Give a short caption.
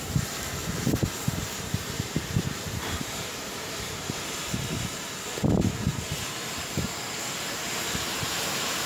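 A mass of packed matchsticks burning.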